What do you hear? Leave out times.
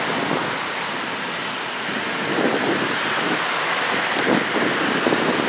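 Cars driving past one after another on the road, a steady tyre and road noise that swells as each one passes, with wind buffeting the microphone.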